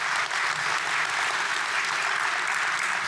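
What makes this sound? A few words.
applause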